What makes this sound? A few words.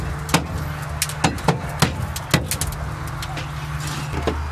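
car floor pan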